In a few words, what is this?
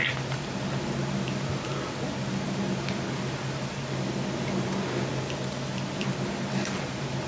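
fountain pen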